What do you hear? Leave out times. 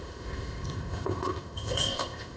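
Metal kettle clinking as it is handled.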